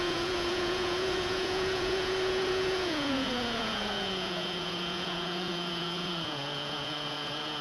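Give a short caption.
Small two-stroke nitro glow engine (SH PT21-P3, 3.48 cc) of a 1/8 scale RC buggy, heard from on board, revving up and down repeatedly as the car is driven.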